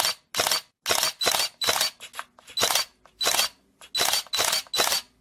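Camera shutter clicks repeated about twice a second, roughly a dozen in all.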